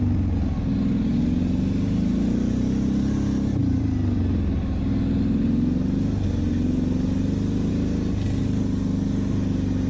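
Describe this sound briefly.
ATV engine running on a trail ride, its pitch rising and falling again and again as the throttle opens and eases off.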